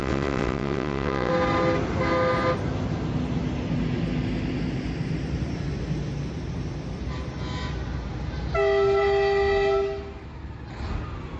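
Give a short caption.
Semi-truck air horns sounding over the steady rumble of passing truck engines.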